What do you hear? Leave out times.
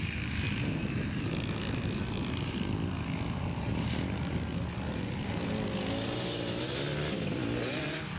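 Lifted Dodge Ram pickup's engine running as it drives on sand.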